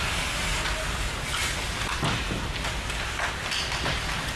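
Ice hockey play on a rink: several sharp clacks of sticks and puck, with brief skate scrapes, mostly in the middle seconds, over the rink's steady low rumble.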